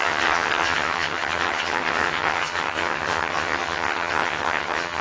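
Audience applauding steadily: many hands clapping at once, a dense spread of claps without a break.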